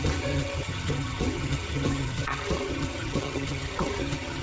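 Chopped vegetables and tomatoes sizzling in a frying pan over a gas flame, with scattered crackles and one sharp pop about two seconds in.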